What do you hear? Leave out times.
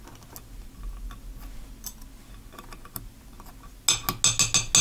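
Small metal lock parts and a steel pick working in an OnGuard Beast padlock core, with the sliders being picked out: faint scattered metallic ticks.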